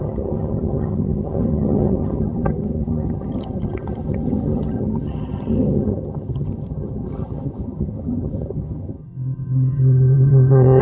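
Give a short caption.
Wind buffeting the microphone and water washing against a small wooden boat's hull at sea, a continuous uneven rumble with scattered knocks from handling in the boat.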